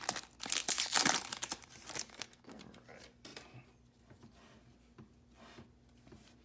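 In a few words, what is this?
card pack wrapper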